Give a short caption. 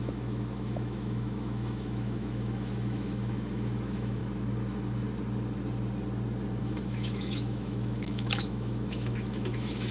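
Raw pork chunks being put into a bowl of fish-sauce marinade: scattered short wet squelches and drips over a steady low hum.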